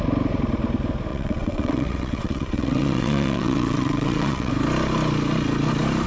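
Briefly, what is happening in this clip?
Yamaha WR450F's single-cylinder four-stroke engine running as the enduro bike rides a rocky trail, its revs rising and falling with the throttle.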